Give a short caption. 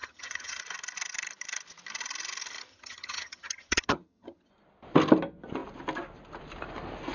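Wood chisel paring and scraping out softwood waste between saw kerfs, a run of quick short scraping strokes with small clicks.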